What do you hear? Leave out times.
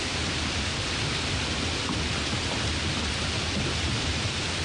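Steady rain falling: an even hiss, with a few single drops ticking out of it now and then.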